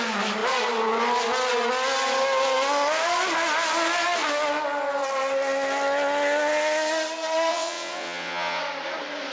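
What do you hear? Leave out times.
Suzuki-engined Fiat 126 race car driven flat out through a slalom, its engine revving high and dropping again and again as it brakes and accelerates between the cones.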